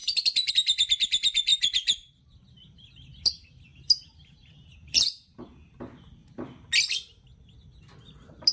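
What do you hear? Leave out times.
Lovebirds calling.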